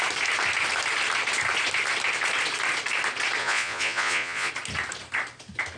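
Audience applauding, a dense patter of many hands clapping that thins out to a few scattered claps near the end.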